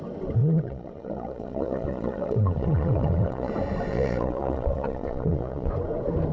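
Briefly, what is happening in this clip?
Muffled underwater sound of scuba diving: a diver breathing through a regulator, with rumbling, gurgling bubbles from the exhalations and short stretches of hiss from the inhalations.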